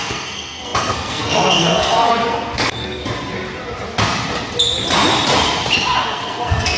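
Badminton rally in an echoing hall: rackets strike the shuttlecock sharply, roughly once a second, with players' voices between the hits.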